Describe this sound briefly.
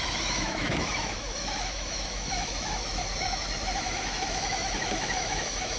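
Electric motors and gearboxes of RC scale crawler trucks whining under load as one truck pulls another up a steep sandy bank.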